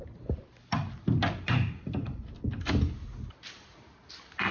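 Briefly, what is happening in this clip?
Household handling noises: irregular knocks, clicks and thuds of objects being picked up and set down.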